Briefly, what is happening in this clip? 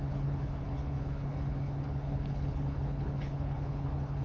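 Inside a moving Nova LFS articulated diesel city bus: a steady engine and drivetrain hum with road noise.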